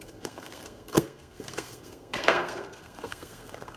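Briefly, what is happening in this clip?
Cardboard box being opened by hand.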